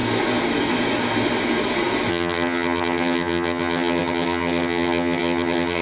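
Steady static hiss from a 1985 Emerson portable TV's speaker, tuned to a UHF channel with no station on it.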